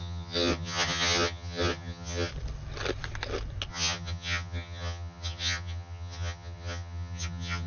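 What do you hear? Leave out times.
A person crunching and chewing kettle-cooked potato chips.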